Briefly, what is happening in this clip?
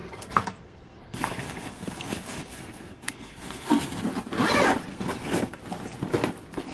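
Zipper of a nylon Wilson Roland Garros tennis racket bag being worked in several uneven zips.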